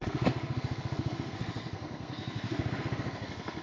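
Motorcycle engine running at low revs with an even, rapid beat, cutting in suddenly with a sharp click just after the start.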